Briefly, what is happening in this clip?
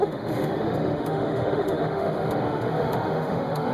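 Helicopter with a tree-trimming saw slung beneath it, a steady mechanical drone of engine and rotor, heard through a car's rain-spotted window.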